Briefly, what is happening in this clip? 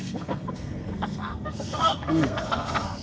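Roosters clucking.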